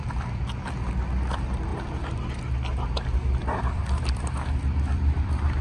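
Footsteps crunching on loose gravel track ballast, a scatter of short crunches over a steady low rumble on the microphone.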